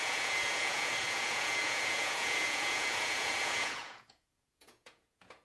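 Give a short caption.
Small electric mini chopper's motor whirring steadily as it purees cooked zucchini, oil and basil into pesto.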